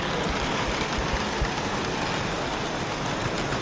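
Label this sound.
model train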